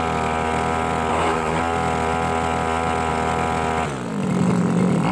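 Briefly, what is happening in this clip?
Small brush-cutter engine rigged as a long-tail boat outboard, running steadily at speed while driving the boat. It is loud for long stretches.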